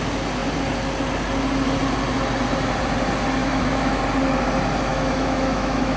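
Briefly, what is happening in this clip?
Class 170 Turbostar diesel multiple unit at the platform.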